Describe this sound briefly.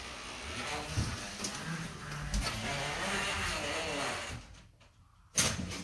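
Automatic drywall taper (TapePro-style bazooka) rolling paper tape and joint compound along a wall joint.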